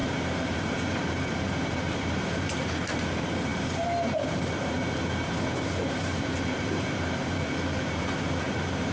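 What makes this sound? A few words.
room hum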